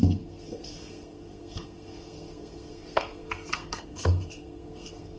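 A short knocking clatter of plastic containers handled on a granite counter, then a few light clicks and taps as a white plastic cap is fitted onto a batter-filled squeeze bottle.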